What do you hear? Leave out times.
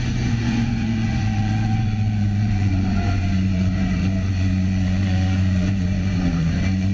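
Onboard sound of a classic racing motorcycle engine under hard use, its note climbing as it accelerates and dropping at each gear change or slowing for a bend, several times over.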